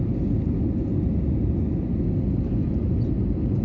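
Steady low rumble of engine and airflow noise inside a jet airliner's cabin during the final moments of a landing, with a faint steady tone above it.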